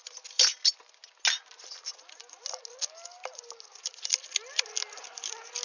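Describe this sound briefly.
Thin sheet-metal casing and foam insulation being pulled and torn off a water heater tank by gloved hands: irregular sharp crackles, clinks and scrapes.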